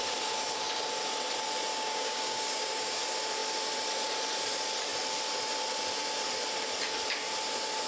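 Surface grinder running: the grinding wheel spins with a steady high whine over an even hiss from its spray-mist coolant.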